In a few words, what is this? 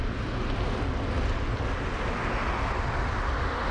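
street traffic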